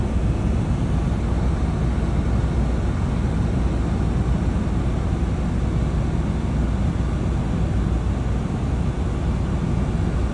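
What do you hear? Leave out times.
Helicopter engine and rotor noise heard inside the cabin in flight: a loud, steady drone, strongest in the low end.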